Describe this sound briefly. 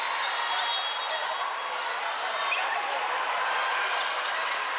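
Indoor volleyball rally in an echoing gym: a steady din of many voices from players and spectators.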